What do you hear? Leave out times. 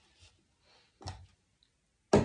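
Hammer driving a nail into a wooden birdhouse roof.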